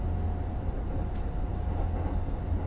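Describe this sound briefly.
Kintetsu 2050 series electric train running at speed.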